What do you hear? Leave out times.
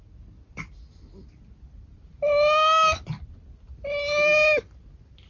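A domestic cat meowing.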